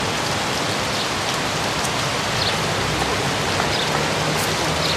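Steady, even background hiss with a faint low hum under it.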